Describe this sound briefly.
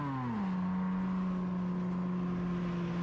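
Race car engine heard from inside the car, running hard.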